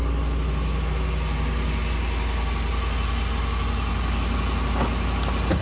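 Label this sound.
truck engine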